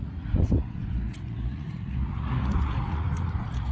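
A car passing along the street, its tyre noise swelling from about one and a half seconds in and holding through the rest. Under it come the walker's footsteps on the concrete sidewalk, a couple of thuds just under a second in.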